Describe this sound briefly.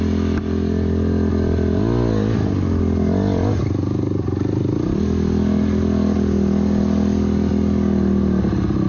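Honda CRF250R's single-cylinder four-stroke engine running under way, mostly at a steady pitch. Several times the revs dip briefly and climb back, as the throttle is rolled off and on again.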